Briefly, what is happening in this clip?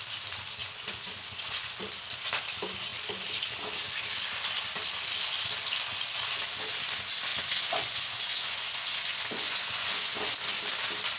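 Flour-coated chicken pieces shallow-frying in hot refined oil in a nonstick frying pan.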